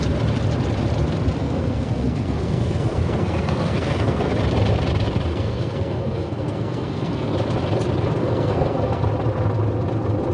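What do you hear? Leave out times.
Automatic tunnel car wash heard from inside the car: a steady rushing of water spray and foam on the body with the wash machinery running.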